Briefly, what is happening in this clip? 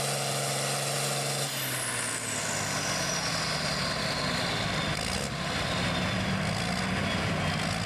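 John Deere diesel farm tractor engine running hard under load while pulling a weight-transfer sled.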